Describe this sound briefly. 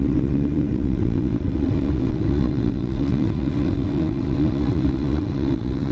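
Steady low rumble inside the cabin of a Boeing 737-800 taxiing, its CFM56-7B engines running at low thrust.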